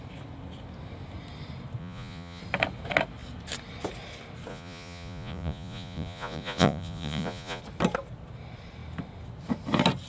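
Gloved hands handling a removed bolt and the aluminium AC suction line fitting at the firewall: scattered light metal clicks, knocks and scrapes, a second or two apart, with a few louder knocks near the end.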